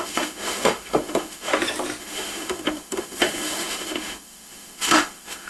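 Plastic canister filter parts being handled: the foam pad's plastic holder slid down into the filter body, scraping and rubbing, with a few light clicks and one sharp knock about four and a half seconds in.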